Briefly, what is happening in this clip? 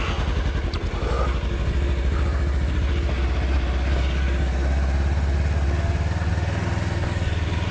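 Kawasaki Versys-X 300's parallel-twin engine running as the motorcycle is ridden.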